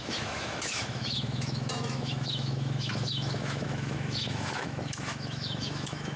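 An engine runs with a steady low hum, starting about half a second in, with a few sharp clinks of a metal spoon as soup is sipped from it.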